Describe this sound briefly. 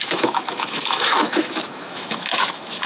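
Irregular light clicks and rattles of a corrugated plastic wire loom and wiring harness being handled and pressed into place by hand.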